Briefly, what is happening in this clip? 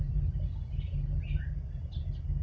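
Deep, steady rumble of a large container ship's engines as it passes close by.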